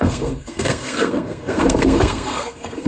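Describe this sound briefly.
Cardboard box being handled and its lid opened by hand: scattered taps and rustles of cardboard.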